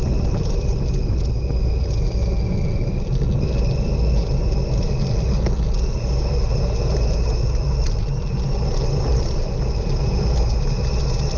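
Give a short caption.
Loud wind rush on an action camera's microphone as a bicycle descends at speed, heard as a steady low rumble.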